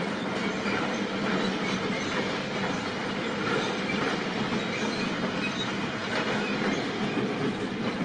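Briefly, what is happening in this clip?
A train rolling past on the track.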